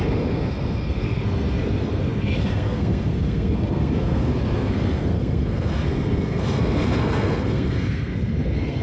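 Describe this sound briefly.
Jet airliner's turbofan engines spooling up.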